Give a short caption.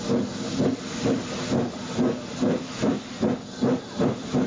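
Devonport Dockyard saddle tank steam locomotive No. 19 working along the line with a steady hiss of steam.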